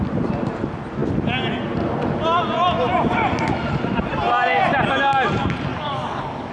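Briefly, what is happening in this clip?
Voices shouting during a football match, in several short bursts.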